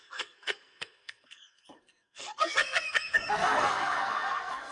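Laughter in quick repeated bursts, about four a second, trailing off about two seconds in. After a short silence it starts again and gives way to a dense, continuous din near the end.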